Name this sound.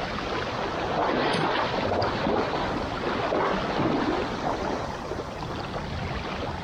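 water waves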